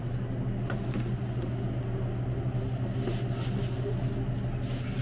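Steady low machine hum, with a few faint clicks about half a second in.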